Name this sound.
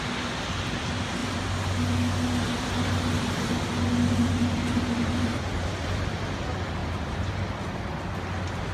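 ambient noise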